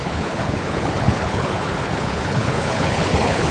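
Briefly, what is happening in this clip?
A steady outdoor rush of noise.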